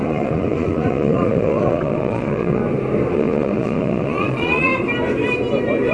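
Busy street noise: a steady rumble of passing traffic mixed with people talking nearby, with one voice standing out close by near the end.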